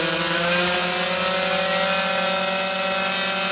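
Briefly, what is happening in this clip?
Tuned two-stroke scooter engine, typical of a big-bore Honda Dio.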